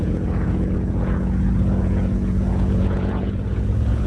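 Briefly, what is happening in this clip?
Messerschmitt Bf 109 G-4's Daimler-Benz DB 605A inverted V12 engine running steadily as the fighter flies overhead. Its pitch drifts slightly and its level swells a little now and then.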